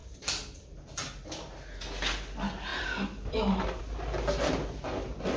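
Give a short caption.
Handling noises of party decorations being put up: scattered clicks, taps and rustles throughout, with some faint muttering.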